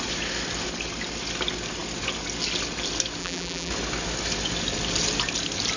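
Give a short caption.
Kitchen tap running into a stainless steel sink while hands rinse the soil off a basil plant's root ball under the stream.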